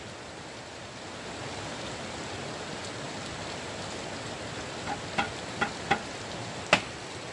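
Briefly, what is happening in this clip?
Hammer blows on wood, as in nailing a shelf together.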